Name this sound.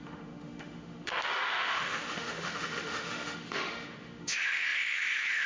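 aerosol can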